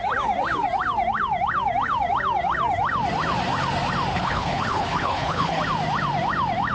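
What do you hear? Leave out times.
Convoy escort vehicle's siren sounding a fast yelp.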